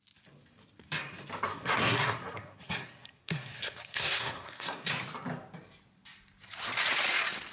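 Fabric carrying case being handled and pulled off a stainless steel fire pit: a series of rustling, scraping bursts, the sharpest about four seconds in.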